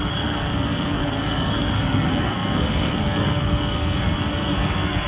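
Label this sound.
diesel engine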